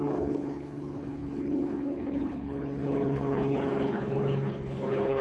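Engine drone: a low, steady hum with several overtones, growing louder toward the end.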